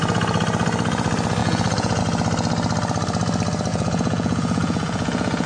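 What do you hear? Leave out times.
Engine of a machine plowing a rice paddy, running steadily with a fast, even beat. It is loud and noisy.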